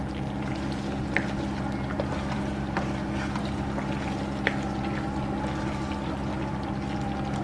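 Wooden spoon stirring chicken pieces through a thick tomato masala gravy in a wok, with a few light knocks of the spoon against the pan, over a steady low hum.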